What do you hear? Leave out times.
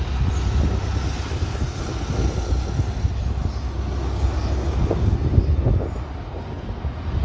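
Jet noise from a Boeing 737 MAX 8 airliner's two CFM LEAP-1B turbofan engines as it passes low overhead on final approach with its landing gear down.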